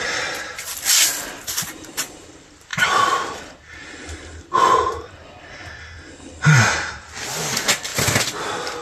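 A man breathing hard in a series of short, breathy exhales and sighs, about six in all with pauses between them, as he strains bent over to hold a large fish in the water.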